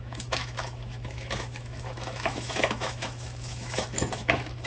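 Hands rummaging through a pile of costume jewelry: beads, chains and metal pieces clicking and rattling against each other in irregular small clicks, over a faint steady low hum.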